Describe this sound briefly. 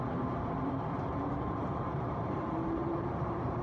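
Odakyu 2000 series electric train heard from inside the carriage, pulling away from a station.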